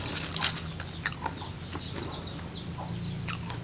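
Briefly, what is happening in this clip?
Ferrero Rocher gold foil wrappers crinkling as they are unwrapped, mixed with crunchy chewing of the chocolates, in several bursts.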